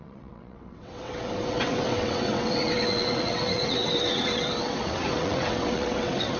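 Corded upright vacuum cleaner running, a steady rush of air over a constant motor hum, coming in about half a second in. A few light knocks sound as it is pushed about.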